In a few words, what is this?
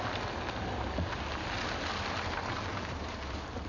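car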